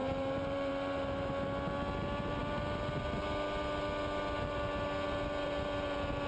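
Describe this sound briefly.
Sport motorcycle engine at high revs, heard from on board at track pace.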